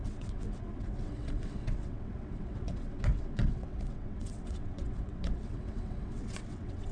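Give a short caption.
Plastic cling film crinkling and crackling as it is pulled from its roll and spread over a slab of biscuit dough, with hands pressing the dough flat. Scattered sharp crackles over a steady background hum.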